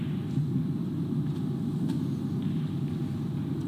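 Steady low hum of the snooker arena's room noise, with a few faint clicks of snooker balls about half a second and about two seconds in.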